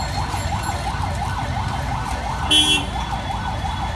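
A siren-like wail rising and falling about three times a second over low street rumble, with a short ringing sound, like a bell, about three seconds in.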